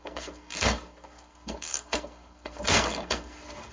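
Steel wrench and sockets clanking against a Jaguar steering rack as the nut of a bolt-and-socket press is turned to push a bushing sleeve out of its mount. There are a few sharp metallic knocks, the loudest about three seconds in.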